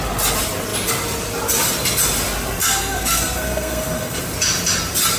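Cooking-station clatter: a metal spatula scraping and clinking against a wok and plates in short irregular strokes, over a steady low hum.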